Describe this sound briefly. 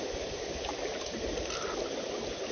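Spinning reel being cranked to retrieve line, a faint sound with light clicks, over the soft running of a creek.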